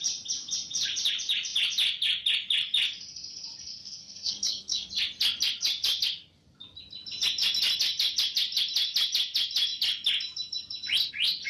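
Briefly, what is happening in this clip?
A ciblek (bar-winged prinia) singing.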